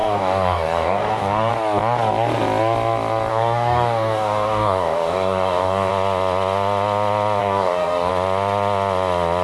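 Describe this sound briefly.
Two-stroke petrol chainsaw running at high throttle while cutting into a jackfruit log, its engine pitch wavering up and down as the chain takes and eases off the load.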